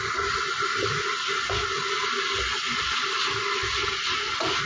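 Boiled rice being stir-fried with a wooden spatula in a wok of hot oil and green coriander paste, sizzling steadily. The spatula knocks sharply against the pan just after the start and again near the end.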